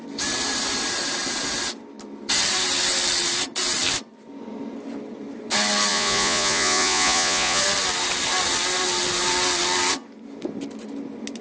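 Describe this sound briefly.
Cordless DeWalt drill boring a hole into a cast Dana 44 axle housing, the bit working its way up toward a 7/16-inch hole.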